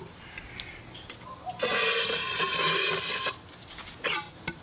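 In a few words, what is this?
oil pouring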